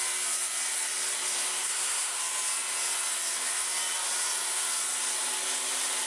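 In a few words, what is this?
circular saw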